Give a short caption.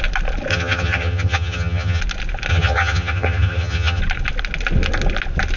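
Underwater ambience picked up through an action camera's waterproof housing: a steady scatter of small clicks and crackles.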